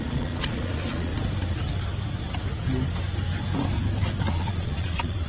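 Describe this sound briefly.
Steady, high-pitched chorus of forest insects, two unbroken shrill tones held throughout, over a low rumble of background noise.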